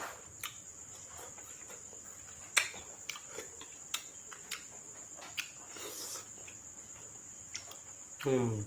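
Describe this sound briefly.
Steady high-pitched chirring of crickets, with scattered clicks and taps of a utensil against a plastic plate as mango is cut.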